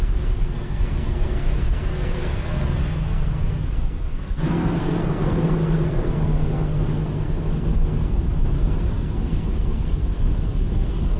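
First-generation Toyota Tundra pickup driving over beach sand, its engine a steady low drone over a heavy low rumble. The sound dips briefly about four and a half seconds in, and the drone is louder after it.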